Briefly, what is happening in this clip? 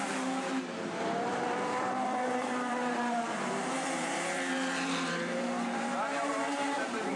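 Several four-cylinder autocross race cars running hard around a dirt track, their engines revving up and down through the gears as they pass, several pitches overlapping at once.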